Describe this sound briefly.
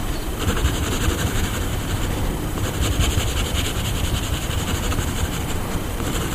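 Wooden graphite pencil scratching over drawing paper in sketching and shading strokes, in runs broken by short pauses.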